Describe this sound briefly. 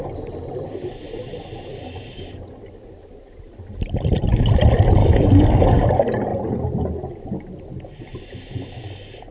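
A scuba diver breathing underwater through a regulator.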